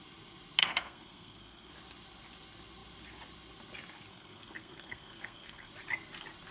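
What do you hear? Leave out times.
A spoon stirring a thick egg and cornstarch marinade in a bowl, with irregular small clinks and scrapes against the bowl's side.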